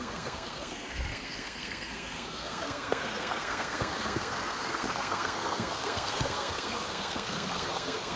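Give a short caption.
Shallow spring-fed stream running steadily over rocks and algae, a constant trickling wash.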